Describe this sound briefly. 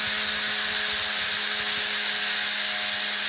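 Electric power tool fitted with a wool felt polishing pad, running steadily while buffing the steel of a pair of antique scissors.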